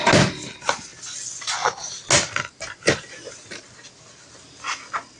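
Cardstock being handled and repositioned on a paper trimmer: a handful of sharp taps and knocks with short paper rustles, the loudest about a third of a second in and another a little after two seconds, then only faint small handling sounds.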